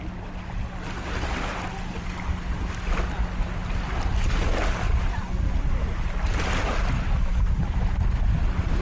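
Wind buffeting the microphone over small waves lapping on a sandy shore, the wash swelling a few times. A faint steady hum runs underneath.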